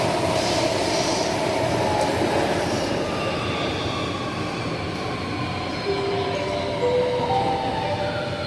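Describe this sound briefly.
SBS Transit C751C metro train running, heard from inside the car: steady rumble of wheels on rail with a whine from the traction motors.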